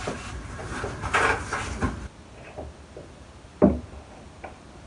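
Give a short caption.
Scraping and rustling as plastic buckets are handled.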